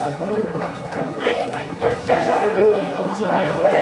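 Indistinct overlapping men's voices: spectators and players chattering and calling out.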